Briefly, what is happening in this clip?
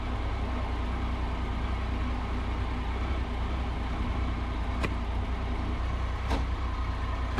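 Triumph Tiger 800 inline-triple motorcycle engine running at speed under a heavy rumble of wind and road noise.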